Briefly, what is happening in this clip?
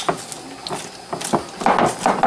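A hand pressing sticky marshmallow-coated rice cereal down into a glass baking dish.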